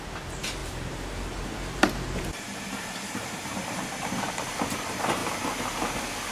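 A steady low hum with one sharp click about two seconds in, then an abrupt change to faint street noise with scattered light knocks from a metal awning frame being handled and lifted into place.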